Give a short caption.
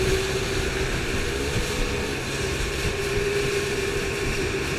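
Motorboat engine running steadily under way, its pitch wavering slightly up and down, over a steady rush of water and wind.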